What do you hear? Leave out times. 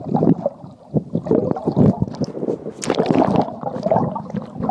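Water churning around a camera held underwater: muffled, irregular sloshing and gurgling surges with sharp knocks and clicks here and there.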